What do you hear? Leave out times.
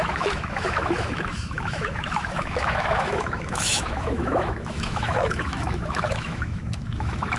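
Shallow seawater swishing and splashing around the legs of someone wading knee-deep, in irregular strokes, over a steady low rumble.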